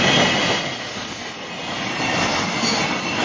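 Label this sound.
freight train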